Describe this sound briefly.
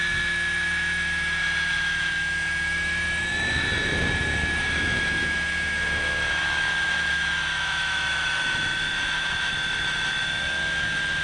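KDS 450 electric RC helicopter in flight, heard through its onboard camera: a steady high whine from the motor and rotor.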